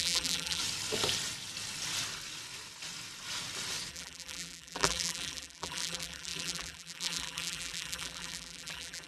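Cubed chicken sizzling in hot oil in a pan, stirred with a spatula. A few clicks of the spatula against the pan break the steady sizzle, the sharpest about four and a half seconds in.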